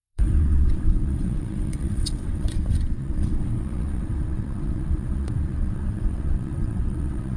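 Steady low rumble of a car driving along a road, heard from inside the cabin: engine and tyre noise, with a few light clicks about two to three seconds in.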